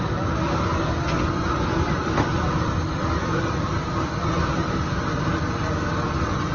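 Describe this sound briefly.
Steady low rumble of busy street background noise.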